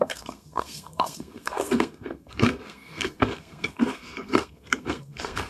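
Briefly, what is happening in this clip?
Close-miked chewing of a cream-filled macaron, a dense, irregular run of small mouth clicks and smacks.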